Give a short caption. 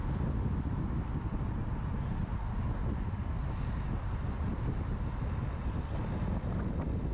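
Wind buffeting the microphone over steady road and engine noise from a moving vehicle.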